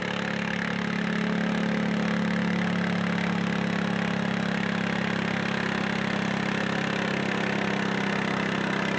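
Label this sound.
tractor engine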